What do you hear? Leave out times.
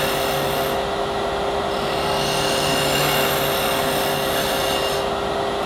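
Wood-turning on an Oliver 18-inch Classic Lathe: a gouge cutting a spinning wood blank, a steady scraping hiss of shavings over the lathe's even hum.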